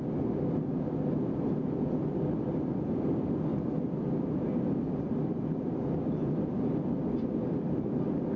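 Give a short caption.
Steady cabin roar of an Airbus A320-214 in flight, heard from a window seat over the wing: the CFM56 engines and the airflow over the fuselage, with a faint steady hum in it.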